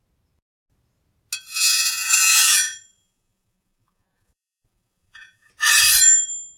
Sound effects > Objects / House appliances
custom katana or spear slide scrape sounds 11302025
sounds of katana or spear scrape sounds: short; long; and longer variation. This sound was from a metal trowel sliding on hard floor in my family garage.
knight, war, weapon, martialarts, scrape, duel, battle, katana, sword, blade, attack, weapons, metal, spear, melee, medieval, fighting, combat, karate, slide, shing, knife, trowel, swords, fight, unsheathe, kung-fu